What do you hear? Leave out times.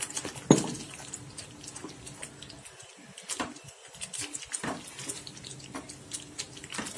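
Spatula stirring thick, sticky palm jaggery halwa in a nonstick pan.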